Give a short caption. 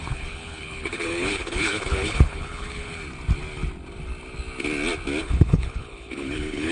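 2005 Yamaha YZ250 two-stroke dirt bike engine, revving up and falling back again and again while being ridden. There are several heavy thumps from bumps in the trail.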